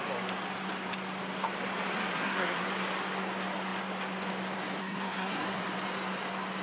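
Skewered chicken grilling over charcoal: a steady sizzling hiss with a few faint crackles, over a constant low hum.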